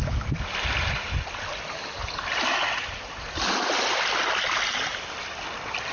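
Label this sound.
lake waves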